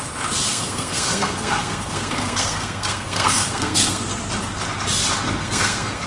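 Cable-assembly workshop ambience: machinery giving a steady low hum, with irregular clattering and hissing noises on top.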